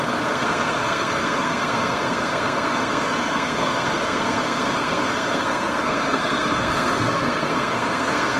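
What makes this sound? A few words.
propane torch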